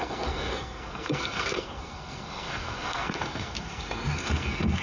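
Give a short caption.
A few handling clicks and knocks.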